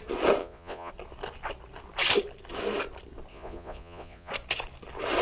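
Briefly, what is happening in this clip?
Chewy jjolmyeon noodles slurped up from spicy broth in short, loud pulls, about six in three pairs, close to the microphone.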